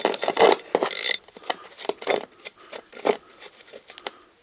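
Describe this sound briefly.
Short, sharp metallic clinks and scrapes of hand tools on an antique clothes iron being taken apart: a ratchet wrench and pliers working its nuts and studs, and loose metal parts knocking together. They come in bursts with short pauses between them.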